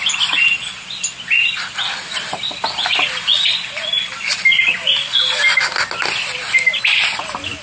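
Jungle ambience of many birds chirping and calling, in short rising and falling chirps, with a few soft clicks and rustles as the paper pages of a picture book are turned.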